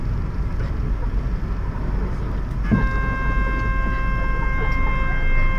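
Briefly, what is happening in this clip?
Highway bus interior with the engine idling in a steady low rumble while stopped.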